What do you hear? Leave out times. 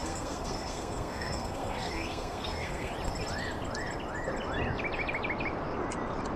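Birds chirping over a steady background hiss, like a nature-ambience track.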